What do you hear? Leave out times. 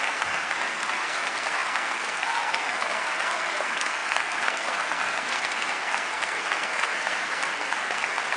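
Audience applauding steadily at the close of a soprano aria, with a few voices calling out from the crowd now and then.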